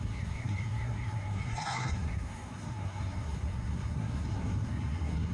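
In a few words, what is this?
goat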